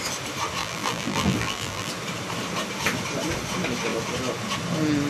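Wire whisk stirring a thick, freshly thickened white sauce in an aluminium pan, over a steady hiss, with faint light ticks of the whisk against the pan.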